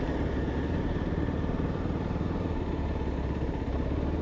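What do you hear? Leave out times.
2016 KTM Duke 390's single-cylinder engine running continuously.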